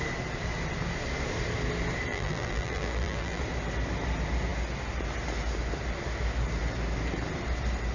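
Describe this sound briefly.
City street ambience: a steady low rumble of passing traffic, with a faint thin whine held throughout.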